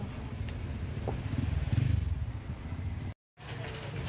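Street traffic: a low engine rumble from passing vehicles, swelling about two seconds in and breaking off for a moment near the end.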